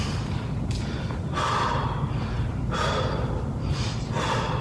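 A man's hard breathing under exertion: four forceful breaths, evenly spaced about a second and a half apart, over a low steady room hum.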